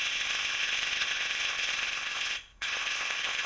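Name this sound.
airsoft gun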